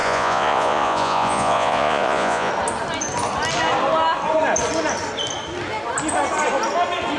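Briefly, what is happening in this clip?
Indoor football in a sports hall: children and spectators shouting and calling over the play, with sports shoes squeaking on the hall floor and the ball being kicked and bouncing.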